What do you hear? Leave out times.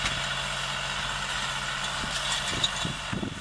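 Tractor engine running steadily while it drives an automatic gun sprayer, with a steady hiss above the engine note.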